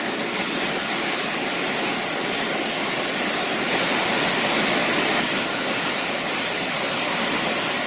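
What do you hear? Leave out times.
Steady rushing of a cascading mountain creek and waterfall, water pouring over rocks.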